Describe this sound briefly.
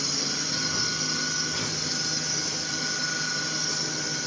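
UD Trucks dump truck's diesel engine revving hard under load as the truck labours through deep mud ruts.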